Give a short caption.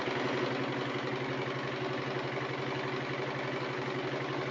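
Portable Singer sewing machine stitching fabric, running at a steady speed in bursts.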